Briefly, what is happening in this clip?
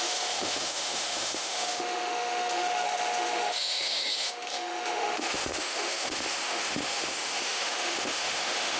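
MIG welding arc running with a steady crackling hiss as weld passes are laid along steel plate seams.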